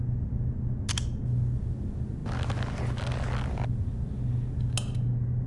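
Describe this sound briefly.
Steady low hum.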